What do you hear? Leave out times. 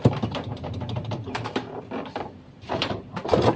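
Repeated knocks, clicks and clatter of plastic and metal parts as a top-loading washing machine is dismantled by hand and its inner wash basket is worked loose and lifted out.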